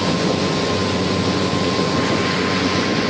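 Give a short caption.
Motorboat engine running at speed, mixed with the rush of water and wind.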